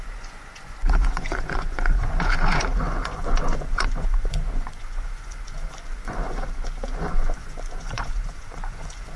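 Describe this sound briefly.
Underwater sound of a free-diving spearfisher swimming, picked up through an underwater camera.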